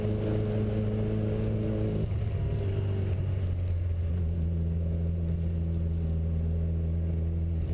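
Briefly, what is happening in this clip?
Reliant Rialto's small four-cylinder engine pulling at low speed, heard from inside the car: its note climbs.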